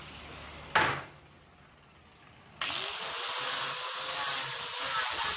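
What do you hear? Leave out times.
Handheld angle grinder with a sanding disc, running steadily against a wooden door frame with a high whine.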